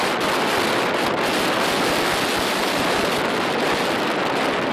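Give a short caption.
Storm wind buffeting the microphone: a loud, steady rushing, with choppy waves slapping on the water.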